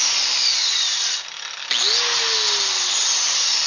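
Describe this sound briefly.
Angle grinder grinding down welds on an old steel bicycle frame: a steady motor whine over the hiss of the disc.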